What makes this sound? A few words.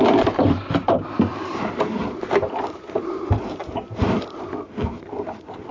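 power drill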